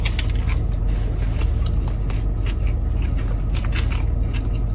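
A person biting into and chewing a bacon burger topped with crunchy tortilla strips: faint irregular crunching and chewing clicks over a steady low hum.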